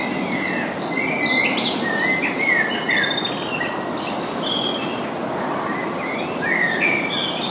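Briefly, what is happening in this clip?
Several songbirds singing, with many short phrases following and overlapping one another, over a steady low background noise.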